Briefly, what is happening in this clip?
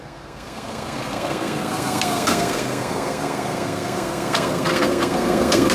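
Small go-kart engine running and growing steadily louder as it comes closer, with a few sharp clicks.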